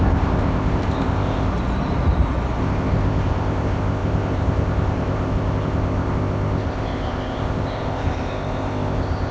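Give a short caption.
Steady low rumble of a diesel locomotive's engine running while switching freight cars.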